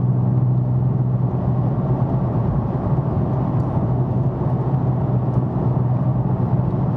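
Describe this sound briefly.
2009 Nissan 370Z's 3.7-litre V6 through a Fast Intentions exhaust with 18-inch carbon-fibre resonators and non-resonated high-flow cats, heard from inside the closed cabin while cruising: a steady low exhaust drone.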